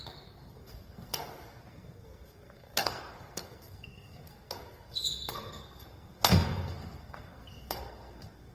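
Badminton doubles rally on a wooden gym floor: sharp racket-on-shuttlecock hits and footfalls about every second or two, with brief squeaks of sneakers on the floor, all echoing in the hall. The loudest is a heavy thud about six and a half seconds in.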